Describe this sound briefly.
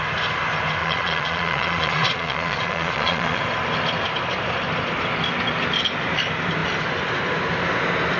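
A freight train hauled by a PKP electric locomotive passing close by, its flat wagons' wheels clacking over the rail joints, with a steady high tone running under the noise.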